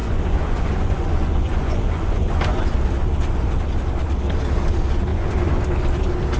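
Moving coach bus, heard from inside: a steady low engine and road rumble with a faint hum, and one brief knock about two seconds in.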